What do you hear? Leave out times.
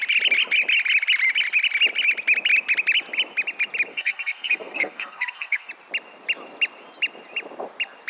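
Eurasian oystercatchers piping: a long, fast run of shrill repeated notes.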